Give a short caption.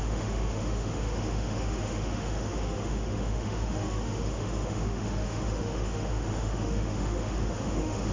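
A ferry's engine running steadily, a low drone with a fast, even throb, over the rush of churning wake water and some wind on the microphone.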